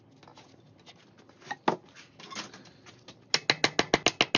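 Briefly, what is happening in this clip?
Angle grinder grinding a flat steel strip in two long runs, its whine shifting in pitch as it cuts, with short bursts of fast, even clicking between the runs. Light scattered clicks and taps come first.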